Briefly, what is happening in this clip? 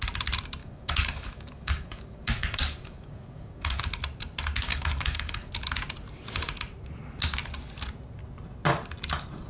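Typing on a computer keyboard: irregular keystrokes in short runs, with pauses between them.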